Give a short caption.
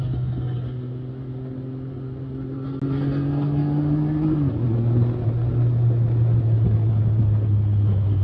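2003 Triumph Sprint ST 955i's three-cylinder engine running on the move, its revs rising and falling with sudden steps in pitch at gear changes.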